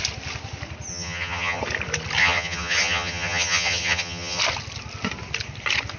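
Long-handled spade chopping into and scooping wet, muddy soil. Several separate wet scrapes and chops come a second or two apart, the sharpest about two and a half seconds in.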